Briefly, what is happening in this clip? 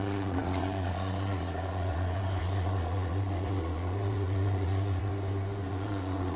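Portable pulse-jet thermal fogging machine running steadily as it blows fog: a low, even buzzing drone with a stack of overtones.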